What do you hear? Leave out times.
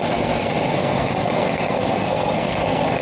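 Homemade bandsaw mill running steadily as its blade cuts through a teak log.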